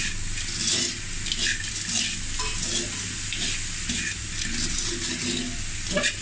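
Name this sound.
wok stirring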